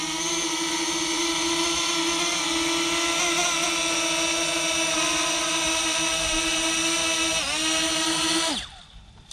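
Parrot Anafi quadcopter's propellers and motors humming steadily in a hover close by, then dropping in pitch and cutting off about eight and a half seconds in as the drone is landed by hand with the throttle stick held down.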